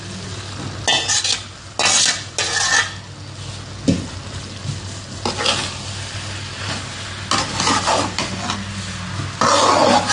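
Metal spoon stirring and scraping chopped okra through onion-tomato masala in a frying pan, in irregular strokes starting about a second in, over a faint steady sizzle.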